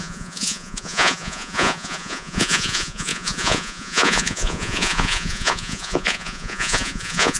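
Thin, dry flatbread crackling and rustling as it is torn and handled by hand, in an irregular run of short crackles.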